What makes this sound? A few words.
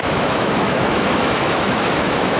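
ocean waves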